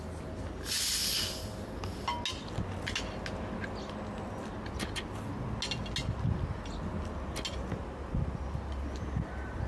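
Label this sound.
soda bottle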